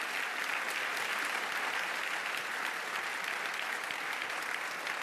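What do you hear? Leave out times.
Large audience applauding.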